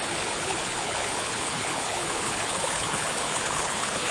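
Steady rush of a shallow river flowing over rocks and stones.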